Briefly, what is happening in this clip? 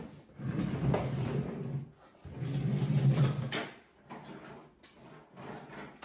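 A portable folding table with wooden legs being unfolded and set up.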